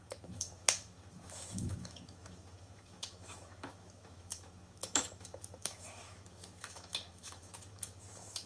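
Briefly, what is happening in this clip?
Close-up eating sounds of raw green mango: irregular crisp bites, crunching and wet mouth clicks as the firm fruit is chewed and its skin peeled off by hand, over a steady low hum.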